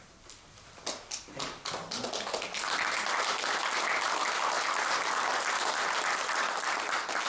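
Audience applauding: a few scattered claps about a second in, swelling into full, dense applause about two and a half seconds in.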